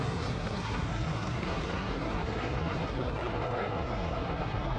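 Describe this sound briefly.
B-1B Lancer bomber's jet engines running at takeoff power on the runway.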